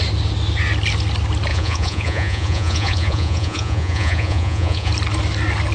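Steady low drone of a boat's engine, with water trickling and sloshing along the hull in soft, repeated swells.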